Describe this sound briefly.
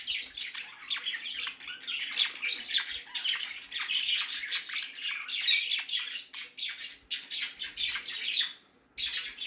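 Budgerigar chatter: a busy warble of rapid short chirps, clicks and squawks.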